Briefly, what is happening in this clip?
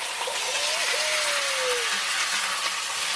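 Sliced potatoes frying in plenty of hot oil in a pan, a loud, steady sizzle with crackling as they are turned with a spatula.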